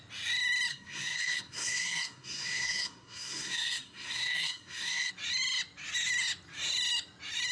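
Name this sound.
myna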